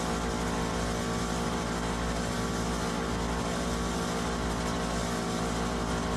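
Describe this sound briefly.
Carrier 5,000 BTU window air conditioner running: a steady motor hum with several held tones over the even rush of air from its fan.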